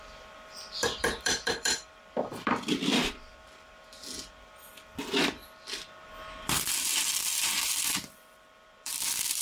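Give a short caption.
Metal clinking and tapping on steel at a workbench.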